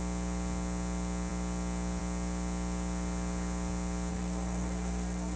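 Steady electrical mains hum, a low buzz made of many evenly spaced tones at an unchanging level.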